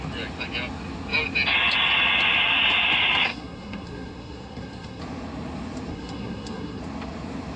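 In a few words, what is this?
scanner radio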